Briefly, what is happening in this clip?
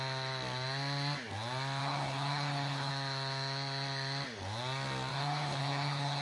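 Small two-stroke chainsaw at full throttle, ripping a log lengthwise.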